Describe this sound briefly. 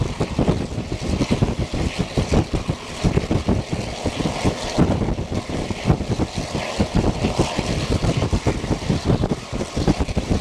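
Wind rushing and buffeting the microphone at the open window of a moving Taiwan Railways old-type passenger coach, steady throughout, over the noise of the train running.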